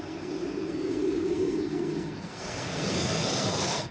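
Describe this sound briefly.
Snake hissing.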